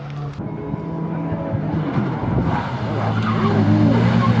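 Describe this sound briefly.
Rally cars driven hard past one after another: first a Skoda Fabia R5 accelerating through the gears.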